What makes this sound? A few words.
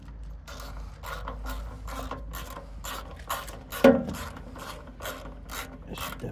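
ratchet wrench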